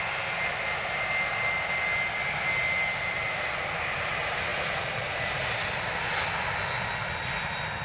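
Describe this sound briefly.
Jet airliner's turbofan engines.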